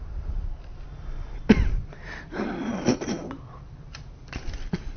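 Plastic specification sticker being peeled off a smartphone's screen, with handling noise: a sharp knock about one and a half seconds in, a rustling stretch around three seconds in, and a smaller knock near the end.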